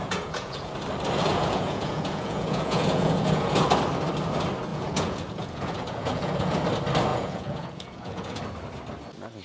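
A heavy stainless-steel oven cabinet rolled on a wheeled base over concrete: a continuous rattling rumble with scattered knocks and clicks, easing off near the end.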